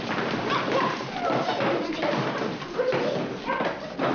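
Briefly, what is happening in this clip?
Indistinct chatter of a room full of children, with scattered knocks and thumps of feet and wooden desks.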